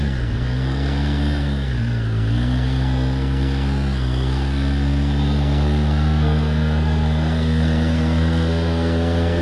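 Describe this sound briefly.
Quad bike (ATV) engine running under way, its pitch shifting with the throttle.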